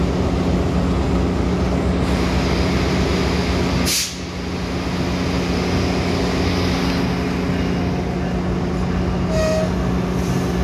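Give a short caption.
EMD GP38 diesel-electric switcher locomotive's 16-cylinder two-stroke engine running with a steady drone as it works a string of tank cars.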